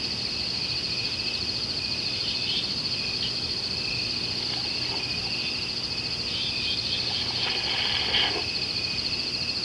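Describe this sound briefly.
Steady high-pitched chorus of insects.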